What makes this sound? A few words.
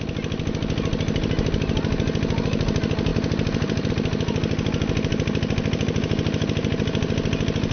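engine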